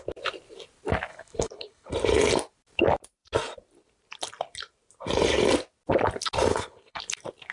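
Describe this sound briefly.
Close-up eating sounds: slurping of thin wheat noodles and broth from a spoon.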